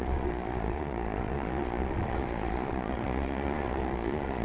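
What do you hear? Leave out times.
SMRT C830C metro train pulling away: its traction motors give a whine that climbs in pitch as it accelerates, with a few clunks along the way.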